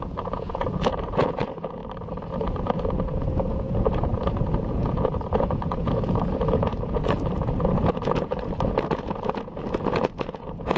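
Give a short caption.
Wind rushing over an action camera's microphone while riding a bicycle along a road.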